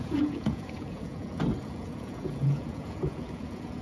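Knocks and thumps from people climbing and shifting about in a loaded inflatable dinghy alongside a sailboat's stern, over steady water noise. The loudest thump comes about one and a half seconds in, with smaller knocks before and after it.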